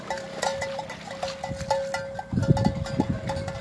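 Bells on a grazing herd of water buffalo clinking at one fixed pitch, several strokes a second. There is a burst of low rustling and crunching about two and a half seconds in.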